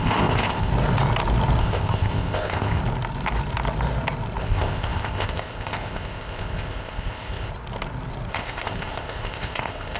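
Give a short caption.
Road and wind noise picked up by an action camera mounted on a road bicycle riding uphill: a steady low rumble with frequent irregular clicks and knocks.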